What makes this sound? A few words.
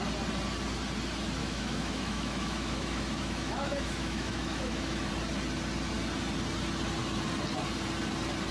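truck engine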